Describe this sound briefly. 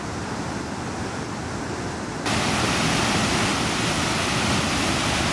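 Water pouring over a low dam spillway, a steady rushing noise.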